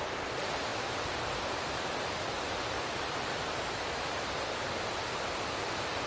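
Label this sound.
noise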